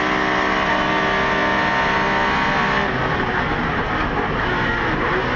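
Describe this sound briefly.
Porsche 911 RSR flat-six race engine under hard acceleration, heard from inside the car. Its pitch climbs steadily through the gears.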